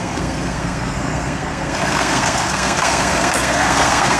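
Heavy diesel machinery running steadily; about two seconds in, an excavator bucket-load of sand and gravel starts pouring into a dump truck's bed, a rushing hiss with stones clattering.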